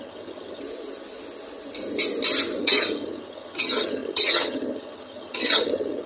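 Metal spatula scraping and clanking against a metal wok while stirring a stir-fry: about seven sharp strokes in small groups, starting about two seconds in.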